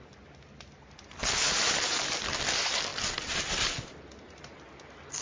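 Plastic chip bag crinkling and crackling for about two and a half seconds, starting a second in, as a small creature crawls out of it; the crinkling starts again near the end.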